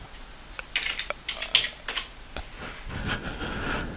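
Computer keyboard typing: scattered, irregular key clicks.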